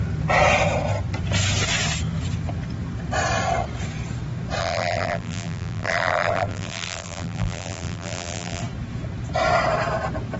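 A black Sharpie marker drawing short lines on paper: a series of brief strokes of the felt tip across the sheet. They come irregularly, roughly one a second.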